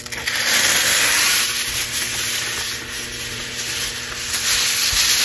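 Dollar-store aluminum foil being pulled off its roll: a steady, loud crinkling that starts about a third of a second in.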